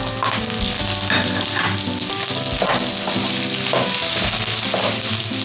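Rice frying in oil with onion, chicken and raisins in a pot, sizzling while a wooden spoon stirs it, with irregular scrapes of the spoon against the pot.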